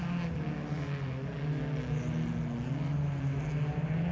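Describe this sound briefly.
Folkrace cars racing on a gravel track, their engines revving hard with the pitch rising and falling through gear changes.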